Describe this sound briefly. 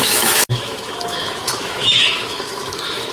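A spoon stirring wet yogurt-and-masala goat trotters in a steel Instant Pot inner pot, with sizzling.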